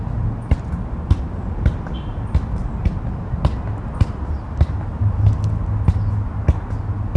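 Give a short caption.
Soccer ball being juggled.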